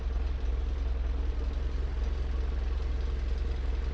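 Forklift engine running steadily at idle close by, under light load as the forks are raised.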